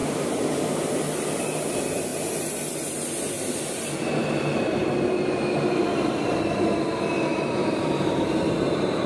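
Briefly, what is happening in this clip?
Renfe Civia electric commuter train entering an underground station and rolling along the platform, a steady rumble with a whine of a few held tones. Three short high-pitched bursts come through.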